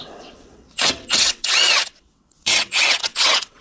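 A ratcheting tool runs in two spells of short bursts, about a second in and again near three seconds in, as it undoes bolts on a slurry tanker's vacuum pump.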